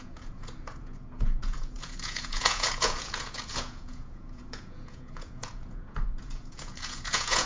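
Upper Deck hockey trading cards handled and flicked through by hand: crisp card clicks and paper rustling, in a few short spells.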